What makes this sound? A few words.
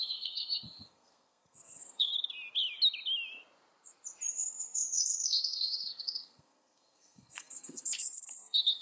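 bird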